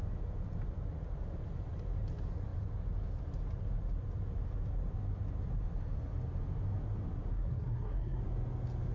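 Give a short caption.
Steady low rumble of driving noise, engine and tyres on the road, heard from inside a van's cabin while it cruises along.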